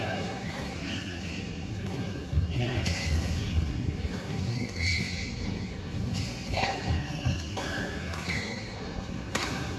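Badminton rally in a large hall: rackets strike a shuttlecock with sharp cracks about once a second, among short high shoe squeaks and footfalls on the court mat.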